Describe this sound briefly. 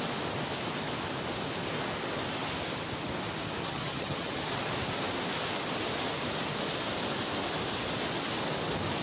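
Indian Ocean surf breaking on a limestone headland and washing through the rocks: a continuous rush of foaming water.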